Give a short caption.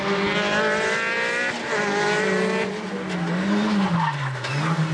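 Peugeot 206 rally car's engine at speed.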